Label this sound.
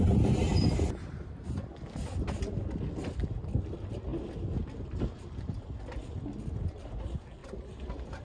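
engine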